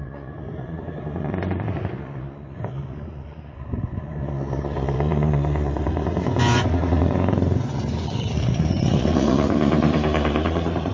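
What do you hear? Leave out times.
Scania V8 truck with an open exhaust driving towards and past.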